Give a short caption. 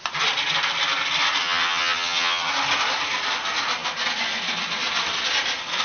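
Drive motor and gearing of a radio-controlled O-scale Kyoto streetcar model running steadily.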